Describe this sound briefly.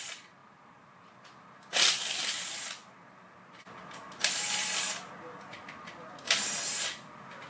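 Cordless power driver running in five short bursts, backing bolts out of an opened scroll compressor's internal housing. The first burst is the longest and loudest.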